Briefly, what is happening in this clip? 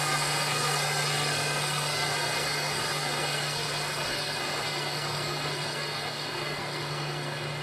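Air hissing back into a vacuum oven chamber through its release valve after the vacuum is released. The hiss fades slowly as the pressure climbs back toward atmospheric, over a steady low hum.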